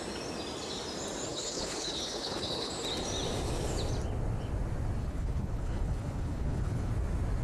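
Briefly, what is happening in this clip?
A layered nature soundscape: birds chirp and sing over a steady hiss.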